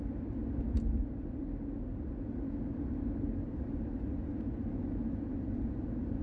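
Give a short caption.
Car driving on the road: a steady low rumble of engine and tyre noise.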